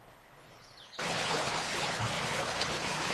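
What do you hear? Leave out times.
A brief high bird call in otherwise quiet air.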